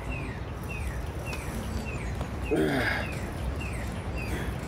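A bird calling over and over, a short falling chirp about twice a second, over faint outdoor background. A little under three seconds in comes one short, low vocal sound that falls in pitch.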